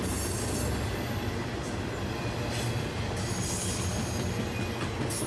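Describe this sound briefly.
Double-stack intermodal freight train's container well cars rolling past: a steady rumble of wheels on rail, with high-pitched wheel squeal that comes and goes and occasional short knocks.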